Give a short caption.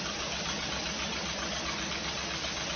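Large sawmill band saw running steadily while keruing timber is fed through it.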